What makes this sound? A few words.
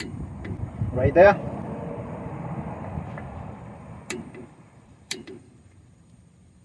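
brake rotor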